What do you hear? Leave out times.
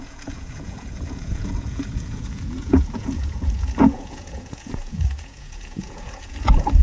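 Underwater ambience with faint crackling ticks.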